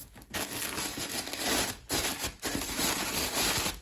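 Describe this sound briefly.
Thin tissue paper crinkling and rustling as it is squeezed and pulled around a rolled canvas, uneven throughout, with a few brief pauses.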